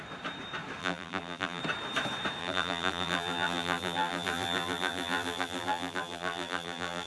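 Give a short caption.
Queensland C17 class steam locomotive No. 974 working past at close range.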